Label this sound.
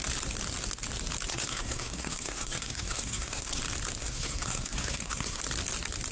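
rain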